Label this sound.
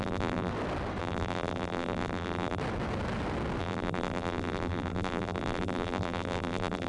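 motorcycle traffic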